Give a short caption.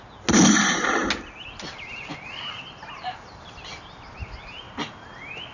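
Nerf Hammershot spring blaster firing.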